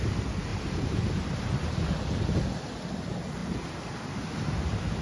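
Strong wind buffeting the microphone in gusts, a heavy rumble that eases about three seconds in, over the wash of choppy lake waves.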